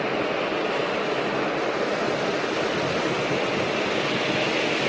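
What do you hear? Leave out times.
Steady rushing jet noise from the Boeing 777-9's GE9X turbofan engines at taxi power, slowly growing louder.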